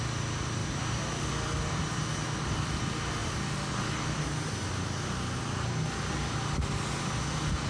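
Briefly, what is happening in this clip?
Distant Airbus A321 jet airliner passing high overhead: a steady low rumble of its engines.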